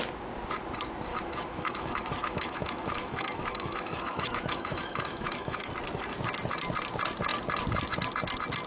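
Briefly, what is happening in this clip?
Antique Willcox & Gibbs single-thread chain-stitch sewing machine stitching through fabric.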